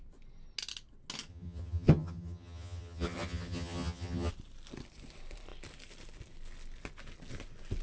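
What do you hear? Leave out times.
Shipping packaging being torn and crinkled open by hand as a parcel is unpacked.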